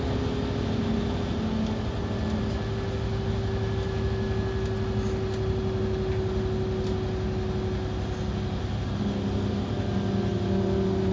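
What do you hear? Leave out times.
Iveco Crossway bus's diesel engine running while the bus is under way, with a steady whine that slowly falls in pitch.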